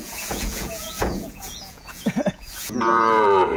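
A Sahiwal calf lets out one long moo about three seconds in, its pitch falling slightly. Before it come a few short knocks.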